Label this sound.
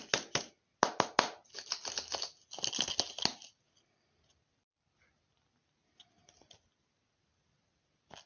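candy wrapper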